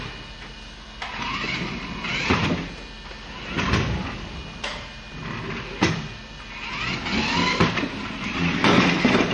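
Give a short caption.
Remote-control car's motor whining, rising and falling in pitch in short surges as it speeds up and slows, with frequent knocks and clatters as the car drives and bumps about.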